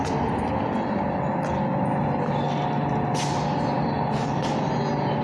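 Steady mechanical room hum with a few faint steady tones, and a few faint clicks.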